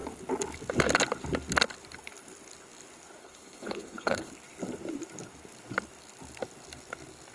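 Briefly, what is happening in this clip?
Underwater sound picked up through a camera housing on a band-powered speargun.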